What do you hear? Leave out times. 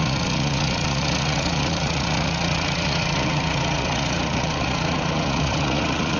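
Engine of an amphibious aluminium boat running steadily as it drives on its wheels out of the shallows and over a gravel beach.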